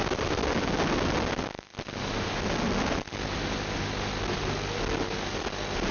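Walkera F210 racing quadcopter's brushless motors and propellers buzzing in flight, the pitch wavering up and down with throttle, mixed with wind rush. The sound drops out briefly about one and a half seconds in and dips again for an instant about three seconds in.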